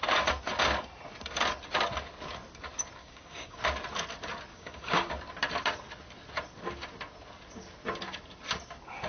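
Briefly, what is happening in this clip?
Irregular clicks, knocks and clatter of gear being handled at close range.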